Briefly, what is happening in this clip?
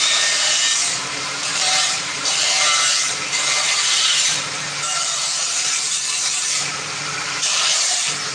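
Handheld electric angle grinder cutting through sheet metal: a loud, harsh grinding hiss over the steady hum of the motor, broken by many short dips as the disc eases off and bites again.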